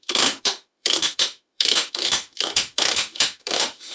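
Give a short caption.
Small magnetic balls clicking and snapping against each other as strips and columns of them are handled and pressed into place.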